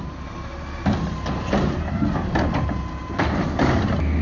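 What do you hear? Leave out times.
McNeilus front-loader garbage truck's engine revving up and down while its hydraulics whine, rising and falling, as the lifting arms and carry can are raised and lowered.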